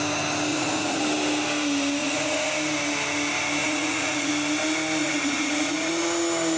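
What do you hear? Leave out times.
Light pro stock pulling tractor's turbocharged diesel engine running flat out under load as it drags a weight-transfer sled down the track.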